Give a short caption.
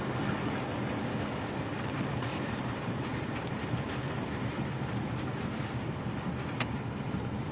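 Steady rushing noise of tornado wind and rain heard from inside a vehicle, over a low hum.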